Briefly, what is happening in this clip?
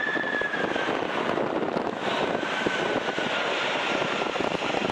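Boeing 767-300ER's twin General Electric CF6-80C2 turbofans whining on final approach as the airliner flies close past.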